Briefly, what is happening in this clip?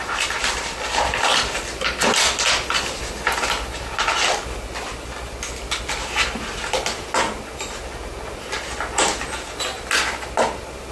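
Plastic blister packaging being handled and pried apart to free a wireless neckband earphone: a string of irregular short crackles and clicks, a few louder snaps among them.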